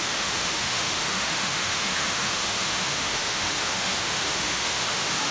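Steady rushing of water from a small waterfall and rocky mountain stream, an even hiss with no changes.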